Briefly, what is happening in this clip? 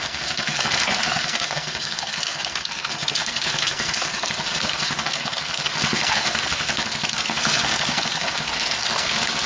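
Alfran continuous mortar mixer running, its motor and right-angle gearbox turning the mixing shaft as a dry 75/25 concrete-sand and Portland-cement mix is fed through the chamber with foam and water injected, giving a dense gritty rattle of many small clicks.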